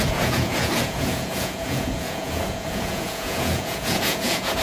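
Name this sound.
rag wiping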